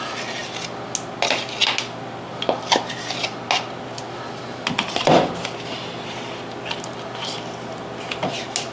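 Scattered light clicks and knocks of a utensil against a measuring cup and a stainless steel mixing bowl as sour cream is scooped in, with one louder knock about five seconds in.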